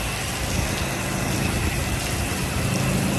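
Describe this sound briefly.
Steady hiss of water spraying from a pressure-washer rinse wand onto a building front, with a faint engine hum underneath.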